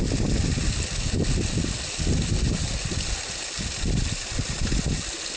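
Rainwater runoff from a flooded field spilling in thin streams down red stone-block steps, a steady faint splashing hiss. Irregular low rumbles of wind buffeting the microphone come and go over it and are the loudest sound.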